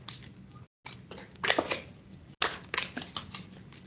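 A deck of tarot cards being shuffled by hand: a faint, irregular run of soft card snaps and rustles, cutting out briefly twice.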